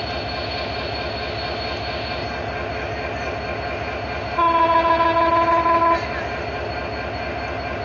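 Train horn sounding one long steady blast of about a second and a half, about halfway through, over a steady background noise.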